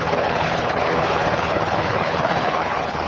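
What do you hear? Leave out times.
UH-60 Black Hawk helicopter running close by: a steady, loud din of rotor and twin turboshaft engines.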